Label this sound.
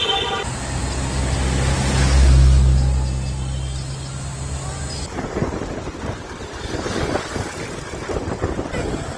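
road traffic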